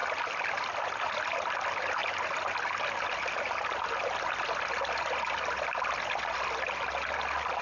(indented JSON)
{
  "title": "Campo de Geres, Portugal - Stream - Stream - Campo Geres",
  "date": "2018-09-03 11:15:00",
  "description": "Small stream running, recorded with a SD mixpre6 and 2 Primo 172 omni mics in AB stereo configuration.",
  "latitude": "41.75",
  "longitude": "-8.20",
  "altitude": "617",
  "timezone": "GMT+1"
}